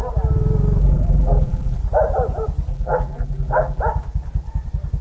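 Suzuki Raider J 115 Fi's single-cylinder four-stroke engine idling steadily, while a dog barks several times in short separate barks.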